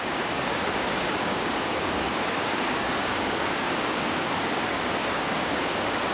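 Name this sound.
river rapid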